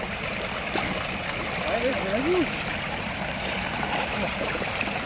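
Shallow stream running fast over rocks: a steady rush of water. About one and a half seconds in, a short faint vocal sound rises and falls over it.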